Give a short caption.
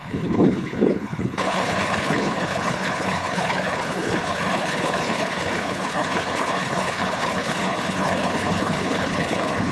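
Kubota DC-70 Plus rice combine harvester running as it cuts and threshes rice, a steady machine noise throughout.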